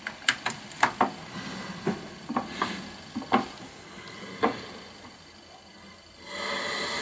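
Light clicks and knocks of a USB plug going in and hands working a laptop, with no spin-up, whirr or clicking from the Toshiba laptop hard drive: the drive is dead and shows no reaction to power. A short hiss near the end.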